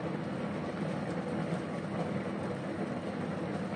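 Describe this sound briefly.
Sardine sauce simmering in a frying pan on an electric cooktop, a steady bubbling hiss over a low electrical hum, broken by a few sharp clicks and knocks.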